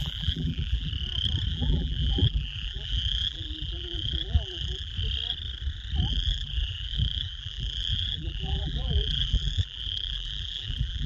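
A chorus of many frogs calling from a pond: a dense, unbroken run of short, high trills overlapping one another, with a low rumble underneath.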